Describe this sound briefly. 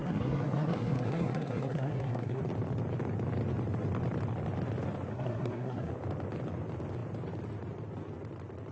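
Rocket launch.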